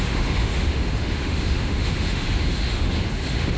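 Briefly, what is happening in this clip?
Empty hopper cars of a CSX freight train rolling past.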